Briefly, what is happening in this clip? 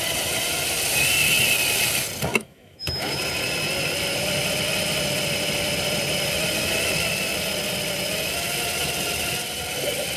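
Traxxas TRX-4 RC crawler's electric motor and geared drivetrain whining as it drives, the pitch slowly rising and falling with speed, over tyre and wind noise at the onboard microphone.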